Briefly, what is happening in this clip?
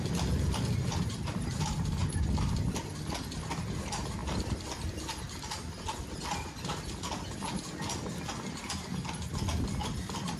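Horse hooves clip-clopping at a walk on cobblestones, with the low rumble of the horse-drawn carriage's wheels rolling over the cobbles.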